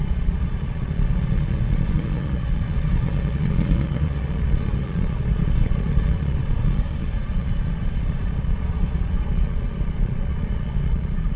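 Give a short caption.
Dirt bike engine running while riding a trail.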